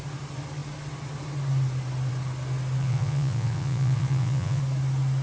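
A steady low mechanical hum, like a motor running, that grows louder and steadier about one and a half seconds in.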